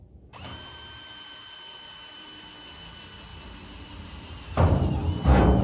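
Power drill drilling drainage holes in a galvanized steel livestock water trough. The drill spins up about half a second in and runs with a steady high whine, then gives two loud bursts near the end as the bit cuts into the sheet metal, and stops.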